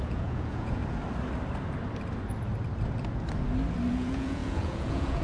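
Road traffic: a car passing over a steady low rumble, with a brief rising engine note about three and a half seconds in.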